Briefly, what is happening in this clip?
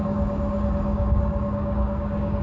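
Brass singing bowl ringing on after being struck, a steady hum of several tones slowly fading.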